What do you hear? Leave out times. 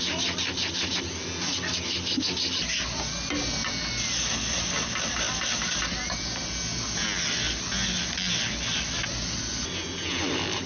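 Electric nail drill with a callus-removal bit sanding hardened skin around a fingernail.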